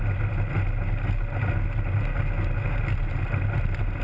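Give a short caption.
Rotax 503 two-cylinder two-stroke engine of a Hy-Tek Hurricane 103 ultralight running steadily at taxi power, its propeller turning.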